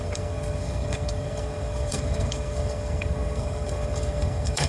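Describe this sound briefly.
Scattered small clicks and taps of plastic parts being handled as a TS100 soldering iron's circuit board and buttons are fitted into its plastic case shell.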